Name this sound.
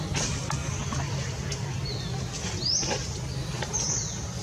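animal chirps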